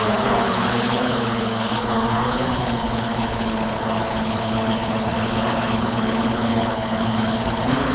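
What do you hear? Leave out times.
Drone's electric motors and propellers whining steadily in flight.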